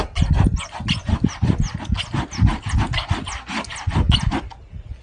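Hand saw cutting through a tree trunk in quick back-and-forth strokes, about three a second, stopping near the end. It is the back cut, made above the notch to leave a hinge of fibre for felling the tree.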